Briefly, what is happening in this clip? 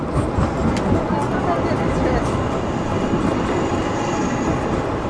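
A modern street tram passing close by on its tracks.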